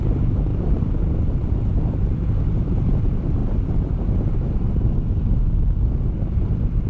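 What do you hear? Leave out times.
Steady wind rush and buffeting on a helmet-mounted microphone on a motorcycle at about 60 mph, with a dense low rumble of road and engine underneath. The rider likens the wind noise to standing on a windy beach.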